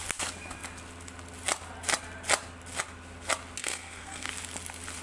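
A black plastic mailer bag being crinkled and ripped open by hand: a run of sharp crackles and tears, about two a second through the middle, over a low steady hum.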